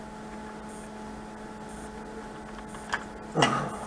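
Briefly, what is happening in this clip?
Steady low electrical hum.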